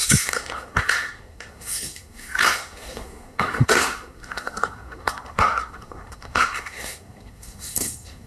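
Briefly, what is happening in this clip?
Hands working slime with clay and glitter.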